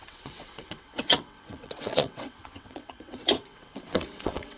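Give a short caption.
Handling noise from a handheld camera being moved about.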